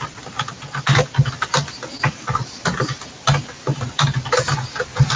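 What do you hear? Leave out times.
Typing on a computer keyboard: irregular keystrokes in quick runs.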